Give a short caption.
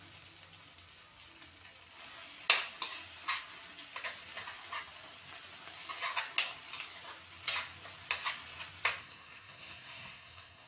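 Ground pork with garlic and onion frying in a wok with a steady sizzle, while a metal spatula scrapes and clinks against the pan in short, irregular strokes.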